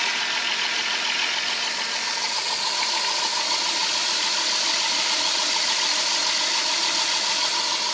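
Chrysler Voyager's 3.3-litre V6 idling steadily while still cold, with hydrogen-oxygen gas from an electrolysis cell fed into its air intake alongside the petrol, heard close up in the engine bay.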